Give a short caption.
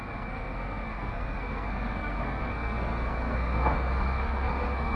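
Komatsu PC300 excavator's diesel engine running steadily at low throttle, with a steady high whine.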